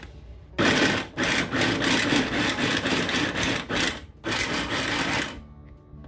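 Small electric food processor run in three short pulses, chopping bell peppers, cilantro and garlic into a coarse mix.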